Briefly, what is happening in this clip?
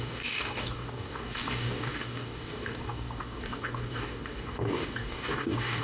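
Milk being poured into a pot of thick roux and stirred with a wooden spoon.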